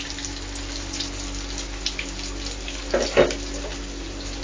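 Crumbed chicken schnitzel shallow-frying in hot oil in a pan: a steady sizzle with fine crackles. A couple of sharp knocks come about three seconds in as the tongs and pan are handled.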